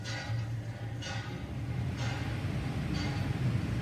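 Water from a hand-operated well pump splashing into a metal pot in surges about once a second, one with each pump stroke, over a steady low hum.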